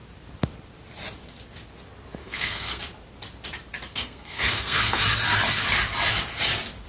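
Utility-knife (cutter) blade slicing through paper along a ruler, a scratchy rasping in several short strokes and then one longer cut of about two seconds near the end. A sharp tick comes just after the start.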